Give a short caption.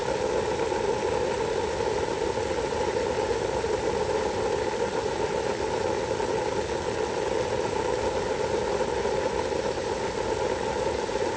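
Water spraying steadily onto charred wood mulch: an even hiss with a constant hum underneath, unchanging throughout.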